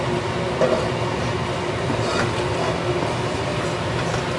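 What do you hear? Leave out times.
Water being poured into a stainless steel stockpot of sautéed fish bones and shrimp shells to start a fish stock: a steady rush with a few light clinks.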